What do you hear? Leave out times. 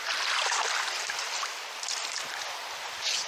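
Flowing river water.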